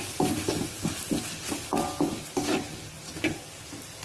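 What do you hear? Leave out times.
Wooden spatula stirring and scraping spice paste frying in a metal wok, with a light sizzle underneath. The scrapes and knocks come irregularly, a few with a brief ringing tone.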